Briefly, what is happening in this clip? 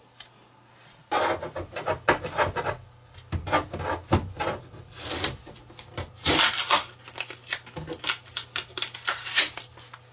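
Adhesive transport tape being peeled off a 3D printer's side panel: repeated short ripping tears with pauses between them.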